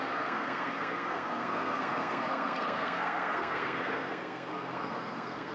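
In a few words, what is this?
vehicle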